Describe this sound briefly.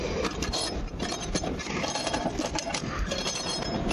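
Metal clinks and knocks from the swing bolts on a silo trailer's manhole lid as they are unscrewed by hand and their handles swung aside, a few with a short metallic ring.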